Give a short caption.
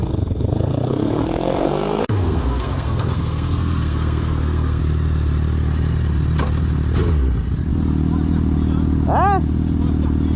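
Motorcycle engines heard from the rider's on-bike camera, running steadily.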